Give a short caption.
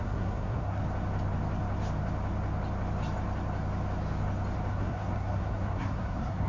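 A Mitsubishi Fuso Aero Midi bus's six-cylinder diesel engine idling steadily, heard from inside the bus, with no revving or change in pitch.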